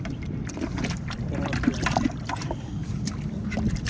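Water sloshing and splashing in a bucket as a hand rummages among live perch, with many small irregular splashes over a steady low background noise.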